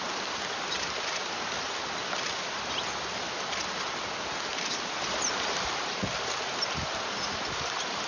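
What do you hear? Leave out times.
Steady outdoor ambience, an even rushing noise, with a few faint short bird chirps here and there.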